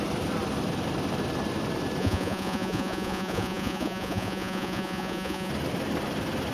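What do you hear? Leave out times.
Helicopter engine and main rotor running steadily in flight, heard from inside the cabin as a loud, constant drone.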